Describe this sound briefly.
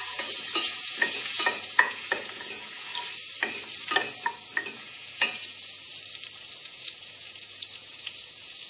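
Butter melting and sizzling in a stainless steel pot.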